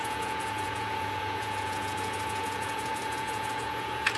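Portable induction cooktop running under a pan, a steady hum with a constant whine. A few light clicks come near the end.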